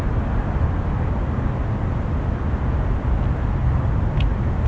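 Steady low rumbling noise with no clear rhythm or pitch, and a brief faint high sound near the end.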